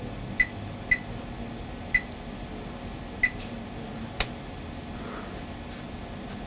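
Multimeter continuity beeper giving four brief chirps in the first three and a half seconds as the probe is touched to capacitors in turn, testing them for a short. Each chirp cuts off at once rather than holding. A single faint click comes a little after four seconds.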